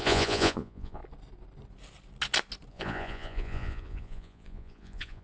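Close-miked eating of instant noodles: a loud slurp in the first second, then chewing, with a few sharp clicks about two and a half seconds in.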